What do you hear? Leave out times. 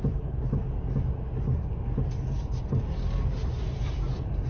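Fiat 500X steering column clunking again and again as the steering wheel is turned back and forth, with irregular knocks over a steady low hum. The owner suspects a worn steering intermediate shaft.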